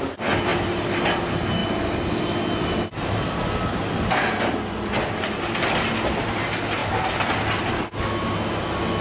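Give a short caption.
Diesel hydraulic excavators demolishing a building: a steady engine drone under crashing, scraping debris and squealing, clanking metal.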